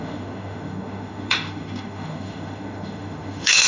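A metal spoon clinks once lightly about one and a half seconds in, then several quick clinks near the end as it scrapes and taps a small ceramic bowl, tipping ground cardamom into a steel frying pan.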